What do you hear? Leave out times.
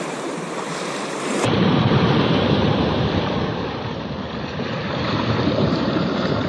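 Small waves breaking and washing up a sandy shore.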